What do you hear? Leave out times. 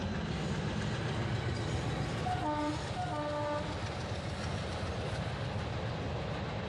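Diesel-hauled passenger express crossing a steel girder bridge: a steady rumble of the locomotive and the wheels on the rails builds up.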